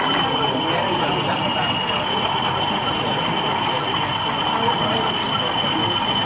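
OO gauge model Class 37 diesel locomotive running slowly, a steady high whine, over a constant murmur of crowd chatter.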